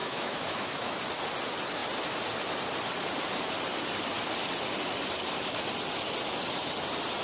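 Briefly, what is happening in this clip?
A waterfall and the mountain stream below it rushing over rocks: a steady, loud noise of falling and running water that does not change.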